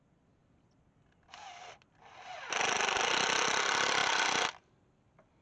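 Cordless drill driving a screw through a plastic electric-fence extender insulator into a wooden fence post: a short burst about a second in, then a steady run of about two seconds that stops suddenly about four and a half seconds in.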